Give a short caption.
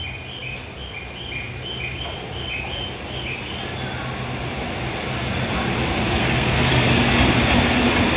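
EF65 electric locomotive running light past the platform.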